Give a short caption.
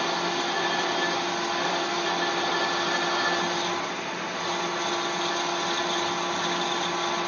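Metal lathe cutting across a large metal disc: a steady machining tone over the hiss of the cut, with blue metal chips coming off.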